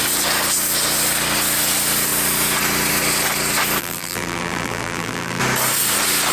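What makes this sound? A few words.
pressure washer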